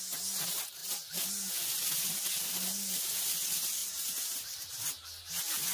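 Gas string trimmer running near full throttle as it cuts tall dry grass and weeds, its engine note wavering. The revs dip briefly about half a second in and again near the end.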